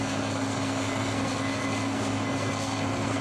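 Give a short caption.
Case IH combine harvester running under load while harvesting grain: a steady engine and threshing drone with a thin, constant high whine over it.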